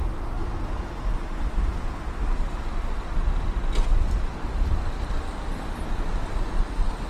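Steady low rumble of a car driving along a road: tyre and wind noise with a faint tick about three and a half seconds in.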